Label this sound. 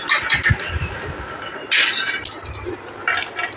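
marbles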